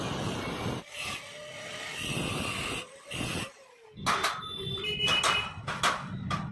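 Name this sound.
angle grinder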